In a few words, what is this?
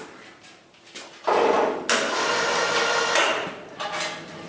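impact driver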